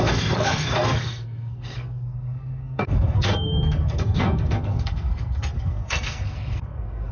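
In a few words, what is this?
cordless drill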